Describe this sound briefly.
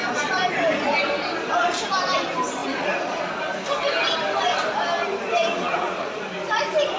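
Indistinct chatter of several voices talking over one another.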